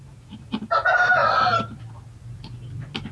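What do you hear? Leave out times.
Small knife scraping and ticking faintly as it carves the mouth slot in a small kite-flute shell.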